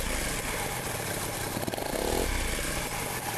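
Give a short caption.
Homemade twin-engine paramotor built from two Yamaha VR150 two-stroke motorcycle engines, running on the ground with its propeller turning.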